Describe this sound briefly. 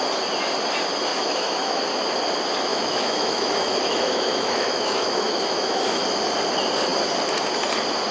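Steady insect chorus, several high continuous trilling tones held without a break, over an even background hiss.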